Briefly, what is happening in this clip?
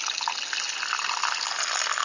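Berry compote poured in a stream from a camping pot into a stainless steel mug, the liquid splashing and filling the mug.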